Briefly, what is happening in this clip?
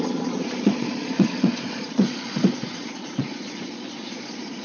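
Aquarium filter running, water steadily splashing and trickling into the tank.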